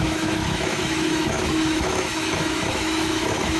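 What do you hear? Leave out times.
Electric kitchen mixer beating sponge-cake batter.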